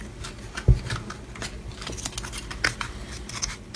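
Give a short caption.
Fine grey sandpaper rubbing along a thin wooden moulding strip, smoothing down wood fibres raised after soaking and drying.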